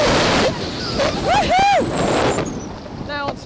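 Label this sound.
wind noise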